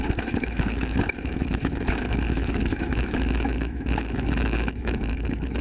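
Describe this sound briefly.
Steady rushing wind over an action camera's microphone on a moving mountain bike, mixed with the rumble of tyres on a dirt forest trail and the rattle of the hardtail bike over bumps.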